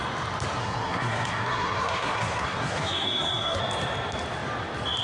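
Busy indoor volleyball gym: balls hitting the hard court floor again and again, indistinct voices, and a couple of long high-pitched squeals, one about three seconds in and one near the end.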